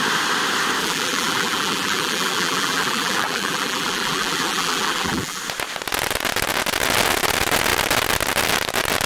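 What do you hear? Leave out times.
Fountain firework hissing steadily as it sprays sparks.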